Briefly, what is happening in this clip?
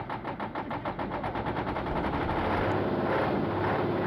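Praga V3S's air-cooled inline-six diesel running just after a cold start with a distinct pulsing beat, its exhaust smoking heavily.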